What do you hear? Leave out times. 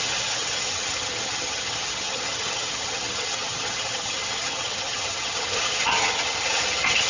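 Chicken pieces sizzling steadily in oil in a very hot wok as they are pre-seared.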